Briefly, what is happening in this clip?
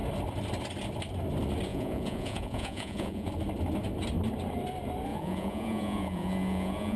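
Volvo 240 Group H rally car's engine heard from inside the cabin, revving hard and falling back repeatedly as it shifts and brakes on a gravel stage, with the constant rush of tyres and gravel under the car.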